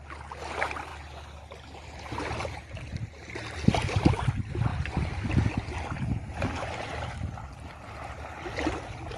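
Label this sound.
wind and waves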